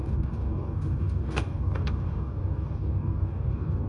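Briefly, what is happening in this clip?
A vehicle's engine and road noise heard from inside the cab as it drives.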